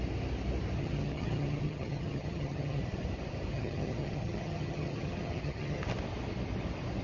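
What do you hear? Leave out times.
Steady mechanical drone of a bank of air-conditioner outdoor units running.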